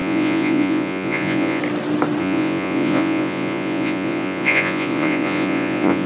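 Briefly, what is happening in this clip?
Soft rustling and scattered light clicks from handling a plastic nursery pot and a plant's root ball.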